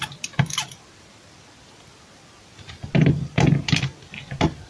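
Sharp small clicks and taps of a metal precision screwdriver and a phone's plastic housing being handled as the bit is set to a screw: three light clicks in the first second, then a louder cluster of about five clicks and knocks from about three seconds in.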